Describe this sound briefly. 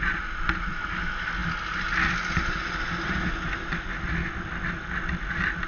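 Wind and road rumble from a bicycle riding along a street, recorded by a helmet-mounted action camera, with a few short knocks from bumps in the road.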